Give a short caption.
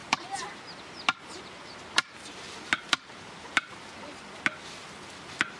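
A long wooden pole striking the ground as it is driven down by hand.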